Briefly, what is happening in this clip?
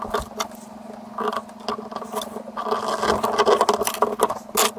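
Leather belt end being worked by hand with a leather tool on a wooden board.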